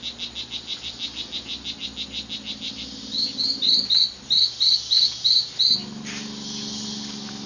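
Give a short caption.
Strawberry poison dart frog (Oophaga pumilio) calling.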